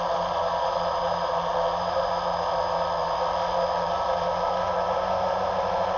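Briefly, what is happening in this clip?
Multirotor camera drone's electric motors and propellers heard from its own onboard camera, a steady whir of several tones with small wavers in pitch as it hovers and drifts.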